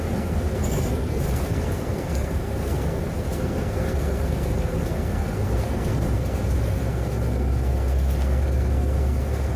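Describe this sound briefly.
Engine and road noise inside a moving city bus: a steady low rumble that swells and eases slightly as the bus drives.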